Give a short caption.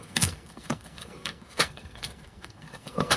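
Scattered light clicks and taps of hands working by hand to force a wheel axle with its drive cog through a model locomotive chassis, a tight fit.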